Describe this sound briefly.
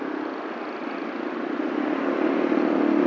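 Yamaha Mio Soul automatic scooter's engine, heard from the rider's seat while riding in slow city traffic.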